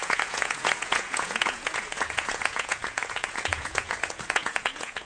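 Audience applauding: many hands clapping densely, thinning a little near the end.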